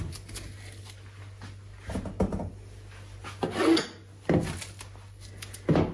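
Kitchen handling noises: about six separate, irregular knocks and thuds of utensils against a wooden cutting board.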